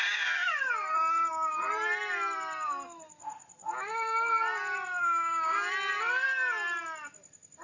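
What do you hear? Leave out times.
Two cats squaring off in a fight, yowling at each other in long, drawn-out caterwauls. The calls waver up and down in pitch and follow one another with only short breaks.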